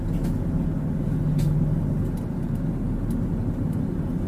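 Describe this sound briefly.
Mitsubishi Fuso Aero Star (PKG-MP35UP) city bus heard from inside the cabin, its diesel engine running.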